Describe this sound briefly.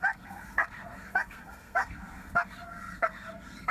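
German Shepherd barking at the helper in a hold-and-bark during protection training.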